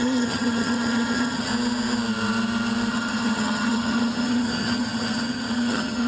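DJI Flame Wheel F450 quadcopter's brushless motors and propellers buzzing steadily in flight, heard through its onboard camera. The hum holds one pitch with a slight wobble at the start and drops a little about two seconds in as the motors adjust.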